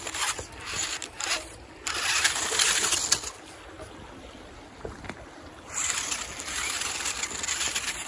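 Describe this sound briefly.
Radio-controlled rock crawler picking its way over rocks and gravel.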